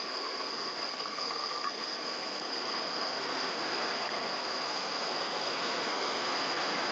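Insects trilling steadily in the background: one continuous high trill, with a fainter lower trill that fades out about one and a half seconds in, over a steady outdoor hiss.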